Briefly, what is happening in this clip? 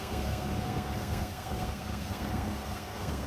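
A motorboat running at speed on open sea: a steady engine drone with a constant whine over it, mixed with wind on the microphone and water noise.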